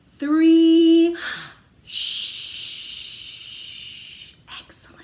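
A woman's held, drawn-out word, then a long "shhh" shush lasting about two and a half seconds and slowly fading away: a signal to young listeners to be quiet.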